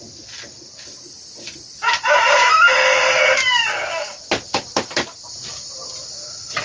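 A rooster crows once, a call of about two seconds that starts about two seconds in and falls in pitch at its end. Just after it comes a quick run of five or so sharp knocks.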